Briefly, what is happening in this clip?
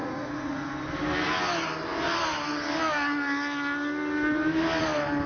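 Racing motorcycles running hard along a road race course, engine pitch rising and falling as they accelerate and change gear.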